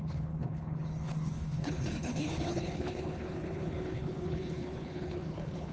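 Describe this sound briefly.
Whine of a Traxxas DCB M41 radio-controlled boat's electric motor running on the water.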